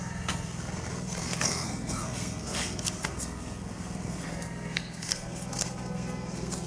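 Steady low electrical hum from the public-address system, with a few scattered sharp taps of cadets' boots on the ground as they walk to and from the award presentation.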